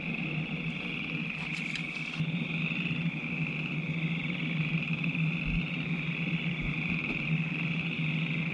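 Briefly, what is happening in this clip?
A dense frog chorus calling without a break in a continuous high, pulsing band, over a lower steady hum.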